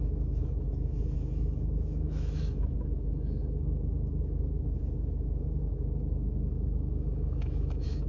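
Steady low rumble of a car's engine and cabin, heard from inside the car. Two brief rustles, about two seconds in and again near the end.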